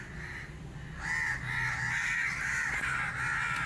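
Crows cawing: a harsh call near the start, then a quick run of repeated caws through the second half. A sharp click about three seconds in.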